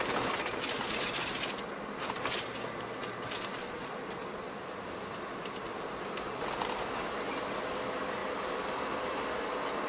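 Steady road and engine noise inside a moving car's cabin, with a louder rushing hiss for a couple of seconds near the start.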